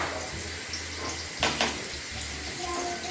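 Watery ground spice paste sizzling and spattering in hot oil in a wok, a steady hiss like running water, with a few sharp knocks near the start and about one and a half seconds in.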